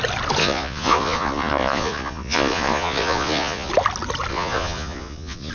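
Water splashing and sloshing around an inflatable packraft, in irregular strokes with a few sharper knocks, over a steady low rumble.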